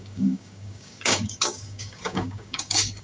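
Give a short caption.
Small metal screws clinking and clicking in the hands as they are set by hand into the holes of a wooden cot's frame, with scattered light knocks against the wood.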